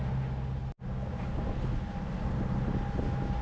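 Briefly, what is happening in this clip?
Steady low drone of a sailing yacht under way, with wind buffeting the microphone and water rushing along the hull.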